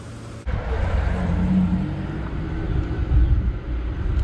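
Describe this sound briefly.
Wind buffeting the microphone and tyre rumble while riding a mountain bike on a paved street.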